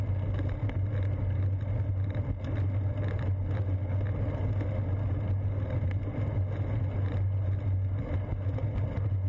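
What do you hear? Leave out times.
Steady, loud low rumble of wind and road vibration picked up by a seat-post-mounted GoPro Hero 2 as the bicycle rolls along a paved path.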